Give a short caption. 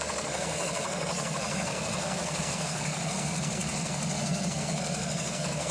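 Turbine-powered Bell 47 helicopter (Soloy conversion) hovering close by with a sling load: steady, rapid rotor blade chop over the turbine's running noise.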